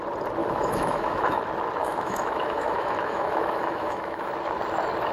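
Steady rolling noise of a 2018 RadRover electric fat-tyre bike riding over a gravel path at about 20 mph.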